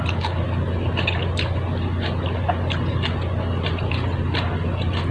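Close-up eating of instant noodle soup: noodles sucked in, then chewing with many small wet mouth clicks at an irregular pace. A steady low hum runs underneath.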